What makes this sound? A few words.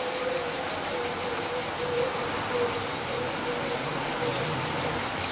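insect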